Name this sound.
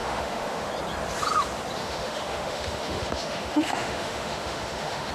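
footsteps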